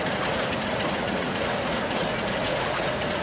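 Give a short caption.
Two diesel locomotives at the head of a passenger train running steadily as the train pulls slowly along curving track, with a loud, even engine noise and some light clicking from the wheels.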